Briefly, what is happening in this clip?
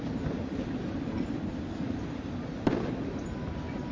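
Aerial firework shells bursting.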